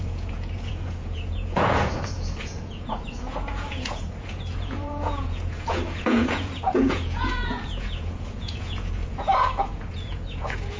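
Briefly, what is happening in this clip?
Chickens clucking in short repeated calls, broken by a few sharp clatters.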